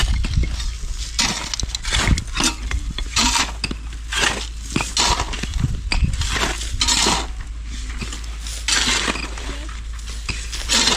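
Shovels and a pickaxe striking and scraping dry, stony ground: an irregular run of metal chinks, scrapes and crunches from several people digging at once.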